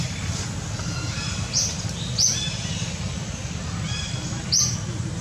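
Forest birds calling: three short, sharp high chirps about 1.5, 2.2 and 4.5 seconds in, with fainter repeated bird notes between them, over a steady low hum.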